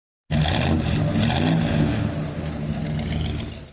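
Car engine that cuts in suddenly, is revved twice about a second apart, then runs steadily and fades out near the end.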